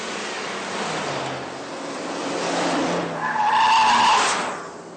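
Cars driving fast past the camera, engine pitch falling as one goes by. About three and a half seconds in, tyres squeal loudly for about a second as a car takes the bend at speed.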